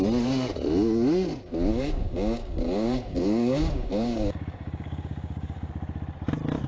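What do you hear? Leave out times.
Kawasaki KX85 two-stroke dirt bike engine being ridden, revving up and down over and over.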